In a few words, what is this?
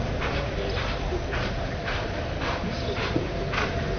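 horse hooves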